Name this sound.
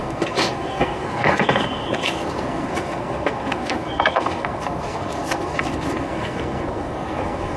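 liquid pouring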